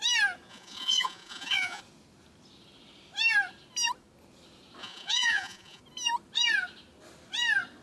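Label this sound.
kitten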